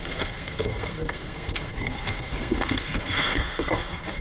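Handling of an opened cardboard shipping box: flaps pushed back and books shifted inside, irregular rustles, scrapes and small knocks, with one louder bump about three and a half seconds in.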